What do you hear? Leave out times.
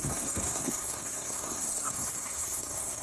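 Loose pearls clicking and rattling softly against each other as hands scoop and sift through a heap of them, over a steady high-pitched hiss.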